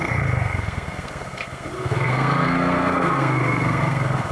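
Suzuki Gixxer's single-cylinder engine running at low revs as the motorcycle rolls slowly. About two seconds in it picks up under light throttle, the pitch rising a little and then easing back.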